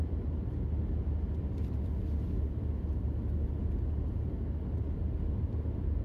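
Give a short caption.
A truck being driven, with a steady low rumble of engine and road noise.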